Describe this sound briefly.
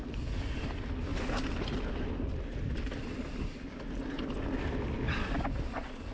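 Mountain bike riding down a dirt trail: steady rolling noise of knobby tyres on loose dirt, with frequent sharp clicks and rattles from the bike over bumps.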